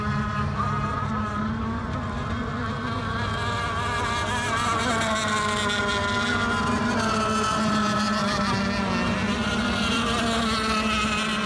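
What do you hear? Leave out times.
Gas-engined radio-controlled thunderboat running laps at speed: a buzzing high-revving engine note that swells and glides in pitch as the boat passes.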